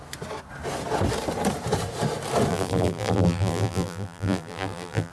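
Irregular knocks and rustles of objects being handled and set down in a car trunk, starting about a second in and dying away near the end.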